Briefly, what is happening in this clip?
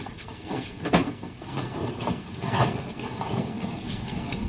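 Plastic wheels of a child's ride-on elephant toy rolling over a rough concrete floor: a low, steady rolling rumble.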